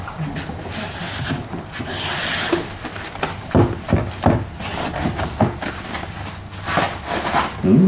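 A paper towel wrapped over a hard card is rubbed and wiped across a car door's window glass, with several light knocks against the glass and door partway through.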